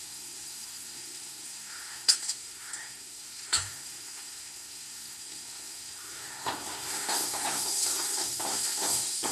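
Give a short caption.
Chopped onions, ginger, garlic and green chillies sizzling steadily in coconut oil in a pan.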